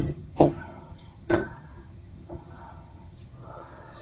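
Ceramic bowls knocking and clinking against each other and the table: a heavier knock at the start, then two sharp clinks about a second apart, the second with a brief ring.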